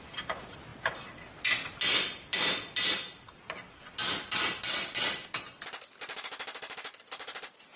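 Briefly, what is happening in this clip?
Hammer blows on a thin steel plate strip held over a vise, bending a railway wheel flange ring into a shallow cone. A few separate strikes come first.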